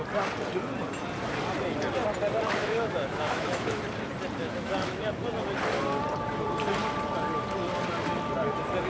Soundscapes > Urban
Night muslim prayer by the Bosporus in Istanbul
04/08/25 - Istanbul, Bosporus Night muslim prayer recorded on the banks of Bosporus. Loud ship in the middle of recording. Chatting in the background Zoom H2N
boat, istanbul, muslim, night, prayer, water